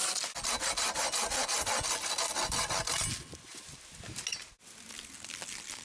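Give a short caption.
Hand saw cutting through wood in back-and-forth strokes, in two bouts.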